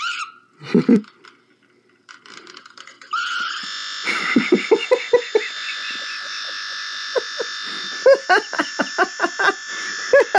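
Laptop speakers give short gliding squeals from a scream clip. About three seconds in, the sound freezes into a steady harsh buzz: the audio buffer looping as Windows crashes to a blue screen. Over the buzz, someone laughs in short rapid bursts.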